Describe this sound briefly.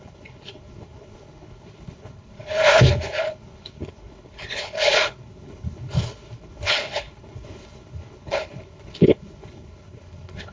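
About six short rubbing, scraping sounds at uneven gaps.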